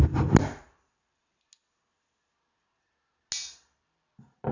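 Handling noise from a phone camera being moved: a rumble with two sharp clicks in the first second. Then dead silence for about two and a half seconds, a click with a short hiss at about three and a half seconds, and a voice starting just before the end.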